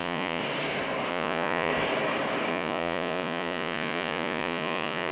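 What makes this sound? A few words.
aircraft engine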